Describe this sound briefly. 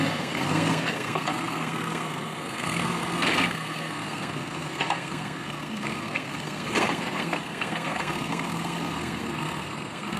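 JCB backhoe loader's diesel engine running steadily while it handles heavy tree logs, with several sharp wooden knocks as the logs strike the bucket and each other.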